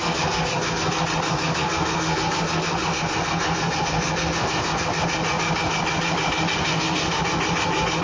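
Engine-driven belt machinery running steadily, with a fast, even beat.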